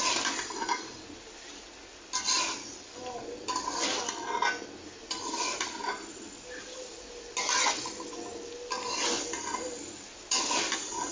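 Metal spatula scraping and stirring soya chunks and potatoes around a metal kadai, in strokes every second or two, over a light sizzle as they fry down in the spice paste.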